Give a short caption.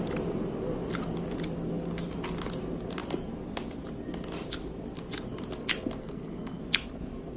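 Raw rice grains being chewed and crunched between the teeth.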